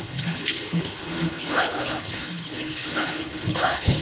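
Creamy curry gravy simmering quietly in a frying pan, with a couple of soft ticks in the first second as sliced green chillies drop in.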